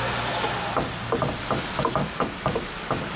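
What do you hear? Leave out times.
A cleaver chopping sundae (Korean blood sausage) on a wooden cutting board.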